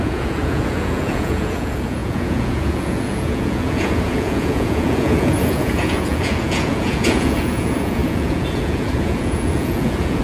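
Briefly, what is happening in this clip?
Steady urban road traffic noise: a continuous rumble of vehicles on the roads below.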